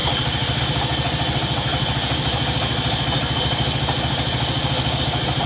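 Band sawmill running steadily: a low, even chugging from its drive with a steady high hiss from the band saw blade.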